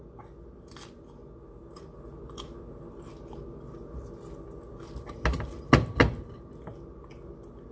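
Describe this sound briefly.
A person chewing and biting broccoli: scattered short crunches and crackles.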